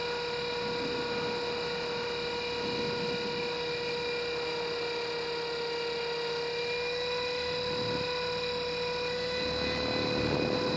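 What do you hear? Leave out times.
RC helicopter in flight, heard from its onboard camera: a steady high motor-and-rotor whine with a slight dip in pitch now and then.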